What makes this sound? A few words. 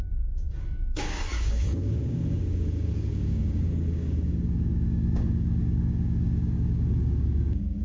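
truck engine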